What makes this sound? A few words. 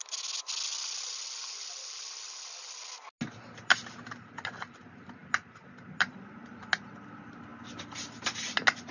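whetstone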